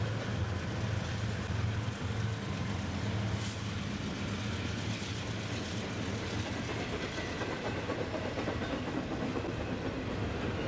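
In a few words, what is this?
freight train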